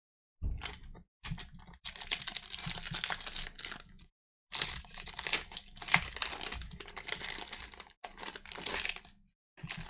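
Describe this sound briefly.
Trading-card pack wrappers being torn open and crinkled, with cards handled, in several rustling stretches separated by short pauses.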